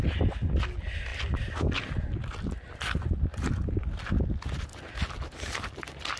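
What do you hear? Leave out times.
Footsteps crunching irregularly on a gravel trail as people walk, with dogs alongside.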